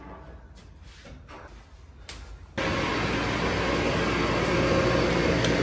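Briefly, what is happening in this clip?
Water-damage drying equipment running with a steady fan hum and a constant tone: a Phoenix commercial dehumidifier blowing dry air through a plastic lay-flat duct up into the attic.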